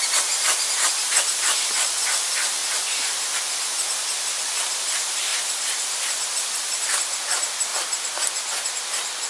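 Knife blade scraping a wet hide on a wooden surface in short repeated strokes, about three a second: fleshing, removing leftover membrane from the skin before tanning. A faint steady high hiss runs underneath.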